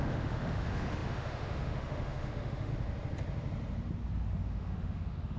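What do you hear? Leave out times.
Steady rumble of wind on the microphone of a Honda Forza 350 scooter being ridden, with the scooter's running and road noise underneath.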